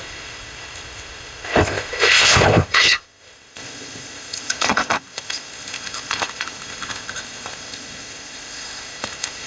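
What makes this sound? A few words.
power tool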